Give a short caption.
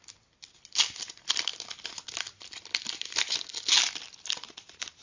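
Foil Yu-Gi-Oh booster pack being torn open by hand, the wrapper crinkling and crackling in quick irregular bursts.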